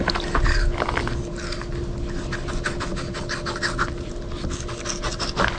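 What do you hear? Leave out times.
Scattered scraping, scratching and clicking handling sounds over a steady low hum.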